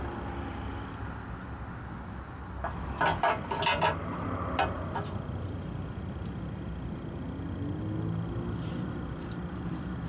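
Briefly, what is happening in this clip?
Scattered metallic clinks and knocks of a ratchet, socket and bolts while unbolting and lowering a steel automatic-transmission oil pan, with a cluster of sharp clanks late on, over a low hum that comes and goes.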